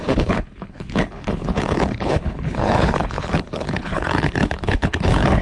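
Scraping, rubbing and clicking as a Harley-Davidson Fat Boy's stock seat is worked by hand and pulled loose from its mounts, the seat cover dragging against the bodywork in an irregular run of scrapes.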